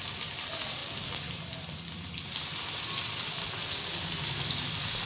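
Noodle pakora balls deep-frying in hot oil in a kadai: a steady sizzle of bubbling oil, with a light click about one and a half seconds in.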